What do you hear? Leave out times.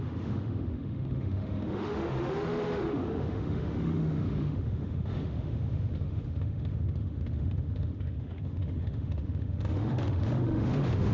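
Several V-twin cruiser motorcycles riding past at low speed, their engines running with a deep, low sound.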